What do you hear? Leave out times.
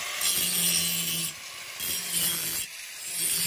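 Abrasive chop saw cutting a steel plate: a few clicks as the piece is clamped.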